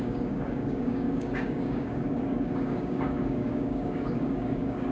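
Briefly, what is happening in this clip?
A steady low hum runs underneath, with a few faint small clicks from a metal nib being worked into a feather quill pen's holder.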